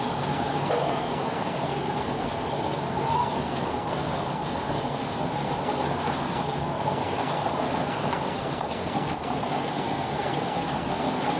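Heavy rain pouring down, a steady dense rush of water with no letup.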